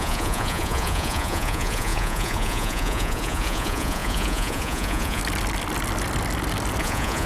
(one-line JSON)
{"title": "Pl. des Thermes, Aix-les-Bains, France - Fontaine", "date": "2019-11-16 16:50:00", "description": "Autour de la fontaine d'eau potable près de l'Astoria, bruits de la circulation urbaine.", "latitude": "45.69", "longitude": "5.92", "altitude": "274", "timezone": "Europe/Paris"}